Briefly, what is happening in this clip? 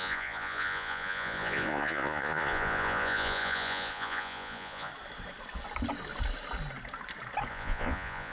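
Scuba divers breathing through regulators underwater.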